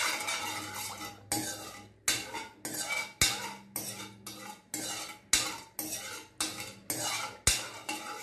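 Metal spoon stirring sugar and water in a stainless steel kadai, scraping and clinking against the pan in quick repeated strokes, about two a second, as the sugar dissolves.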